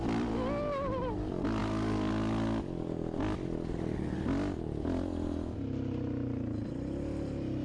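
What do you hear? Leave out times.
Sport quad's engine running while riding.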